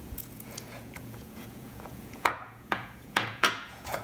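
A plastic mixing bowl and metal fork knocking on a wooden tabletop while slime is worked by hand: four sharp knocks in the second half, over a faint steady low hum.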